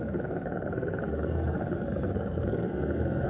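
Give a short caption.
Road traffic: a constant rumble of car and motorcycle engines.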